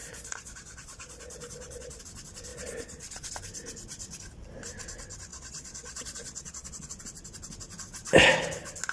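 Pencil lead rubbing rapidly back and forth on paper taped inside a two-stroke scooter cylinder's bore, hatching over a transfer port to trace its outline for a port map. The strokes are faint and fast, pause briefly about halfway, and a short louder noise comes near the end.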